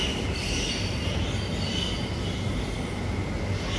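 Piglets squealing, several short high squeals heard over a steady low machine hum.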